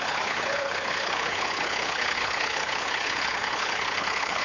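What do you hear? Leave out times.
First-generation Dodge Ram's 12-valve Cummins inline-six turbo diesel, freshly fitted with a compound turbo kit, running at a steady idle through its stack exhaust.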